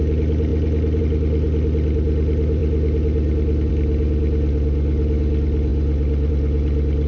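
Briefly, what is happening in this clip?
Chevrolet Camaro engine started and heard at its quad exhaust tips.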